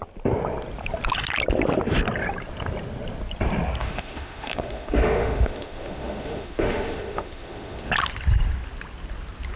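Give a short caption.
Water sloshing and gurgling around a GoPro 3 in its waterproof housing as a breath-hold diver goes down, muffled, with sharp clicks and knocks at uneven intervals.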